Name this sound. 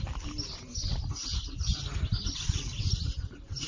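grooming brush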